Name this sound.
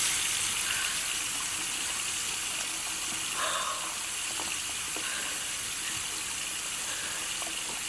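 running water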